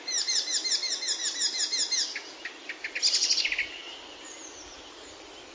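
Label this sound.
bird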